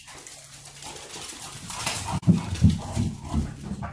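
Puppies play-wrestling on a tile floor, with dog noises and scuffling. From about halfway there is a quick run of several low thumps.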